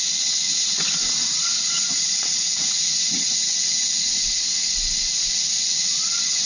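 Steady high-pitched insect chorus, with a few faint clicks and two short rising bird chirps, one near the start and one near the end.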